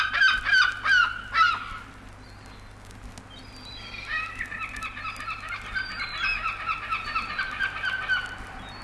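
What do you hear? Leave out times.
Black-backed gull (kelp gull) calling: long bouts of rapid, repeated notes, with short gaps between bouts and the last bout fainter.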